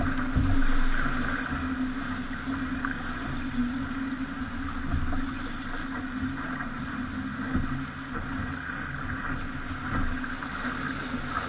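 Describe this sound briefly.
Sailing yacht under way at sea: a steady drone over the rush of water, with scattered knocks and thumps.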